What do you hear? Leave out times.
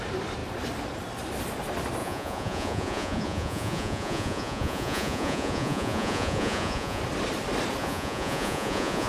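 Freight cars of a long train rolling past at speed: a steady rumble with the wheels clicking over rail joints throughout.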